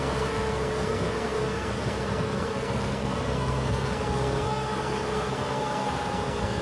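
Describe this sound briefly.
Kubota M6040SU tractor's four-cylinder diesel engine running steadily under load while pulling a rotary tiller through wet paddy mud.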